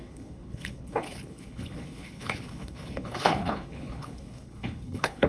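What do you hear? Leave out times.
A kitchen knife slicing raw chicken breast on a wooden cutting board: wet rubbing and squishing of the meat, with several sharp knocks of the knife and meat against the board.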